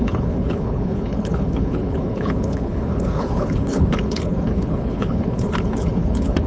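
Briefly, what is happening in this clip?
Close-up chewing and mouth sounds of a person eating a Wendy's bacon cheese baked potato, with frequent small clicks over a steady low background hum.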